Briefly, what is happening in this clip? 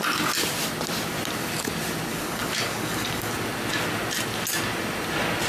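Quick runs of sharp clicks and ticks from a screwdriver turning out the small screws that hold an electric iron's plastic body to its centre plate, with short pauses between runs.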